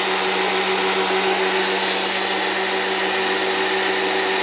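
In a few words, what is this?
thickness planer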